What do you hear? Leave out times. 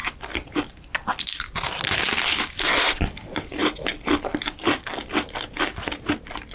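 Close-miked eating of cookie choux, cream puffs with a crisp cookie crust and soft cream filling: crunchy bites and wet chewing, with a few louder crunches spread through.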